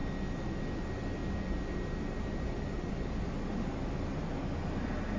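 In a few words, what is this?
subway train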